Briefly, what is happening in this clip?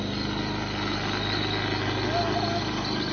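Self-propelled walk-behind petrol lawn mower being pull-started after its primer bulb was pumped.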